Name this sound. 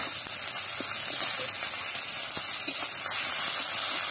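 frying oil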